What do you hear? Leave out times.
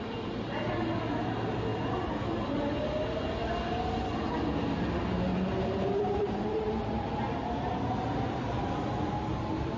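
Osaka Metro 22 series subway train pulling away from the platform: the VVVF inverter and traction motor whine rises in pitch in several tones as the train accelerates, over the low rumble of the cars.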